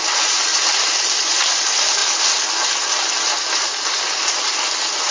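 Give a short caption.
Ground turkey sizzling steadily in a non-stick frying pan as it is stirred and broken up with a utensil.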